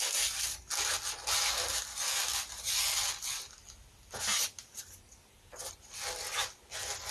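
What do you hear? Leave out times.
Tissue paper rustling and crinkling in a series of short bursts as it is folded and wrapped around a small kraft-paper box.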